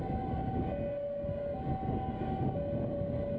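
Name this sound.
siren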